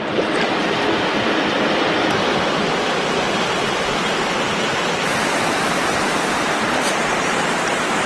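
Steady rush of river water running over a concrete weir and shallow rocks, an even noise with no breaks.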